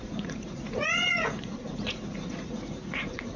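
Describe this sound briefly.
Domestic cat meowing repeatedly.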